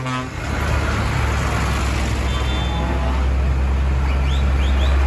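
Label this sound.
tractor engine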